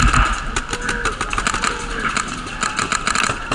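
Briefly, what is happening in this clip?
Paintball marker firing in rapid strings of sharp pops, a few shots at a time.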